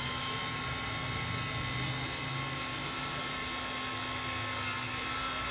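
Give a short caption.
Angle grinder grinding the steel teeth of a helical gear pinion shaft.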